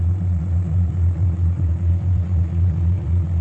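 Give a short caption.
Diesel engine of a river towboat pushing barges, running under way with a deep, steady drone and a regular throb.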